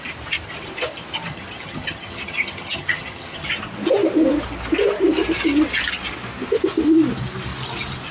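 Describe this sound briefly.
Pakistani flying pigeons cooing over and over, in short low phrases, with a few brief rustles.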